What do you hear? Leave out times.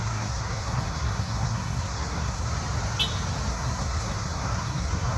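Steady drone of interstate highway traffic, strongest at the low end and unchanging throughout.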